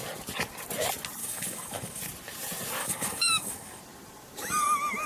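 A dog's high-pitched squeak and whine: one short, sharp squeak about three seconds in, then a wavering whine near the end, over light rustling and clicks.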